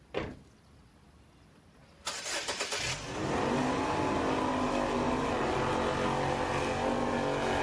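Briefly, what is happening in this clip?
A single thump.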